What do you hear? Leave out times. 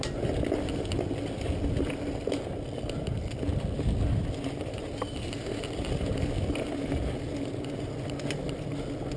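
Mountain bike riding over a dirt singletrack.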